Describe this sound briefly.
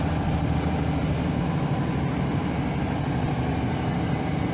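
Mack AMI 12.0-litre inline-six turbo diesel of a 2004 Mack CV713 dump truck idling steadily.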